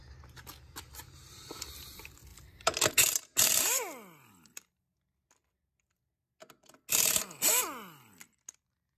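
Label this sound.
metal clank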